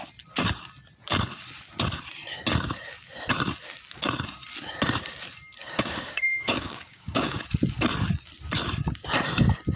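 Small hand pick chopping and scraping into dry, clumpy soil: a run of separate strikes, a little under two a second.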